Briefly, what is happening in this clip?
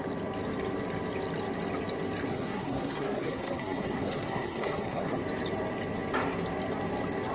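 Reef aquarium water circulating: a steady rush and trickle of moving water under the constant hum of the tank's pumps.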